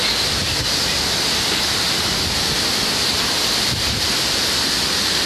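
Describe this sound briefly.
Hurricane wind blowing steadily, buffeting the phone's microphone with a constant low rumble under a broad hiss.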